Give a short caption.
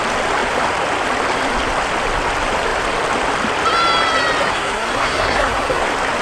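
Spanish goats bleating: several short, wavering calls spread through.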